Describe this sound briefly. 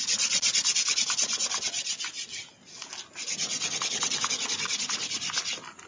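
Fire-making hand drill: a wooden drill stick spun back and forth between the palms, grinding into a wooden hearth board.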